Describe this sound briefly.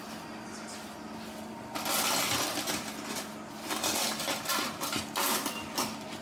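Steel spoons and forks clinking and clattering against each other and the stainless-steel sink as they are washed and scrubbed. The sound comes in irregular clusters with quieter gaps between.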